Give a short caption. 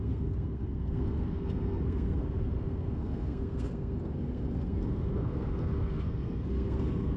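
Wind buffeting the microphone.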